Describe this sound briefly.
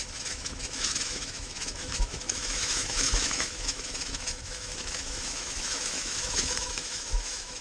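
Mountain bike tyres rolling over dry fallen leaves on a dirt trail, a steady crunching hiss, with a few thumps as the bike hits bumps.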